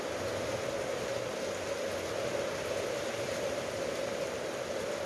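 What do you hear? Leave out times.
Steady rain falling on corrugated metal roofing and wet ground, an even hiss with no pauses.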